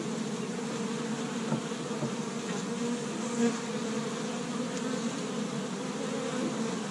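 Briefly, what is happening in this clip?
Honey bees buzzing in flight at a hive entrance: a steady drone of many foragers coming and going, with single bees swelling louder as they pass close by a few times.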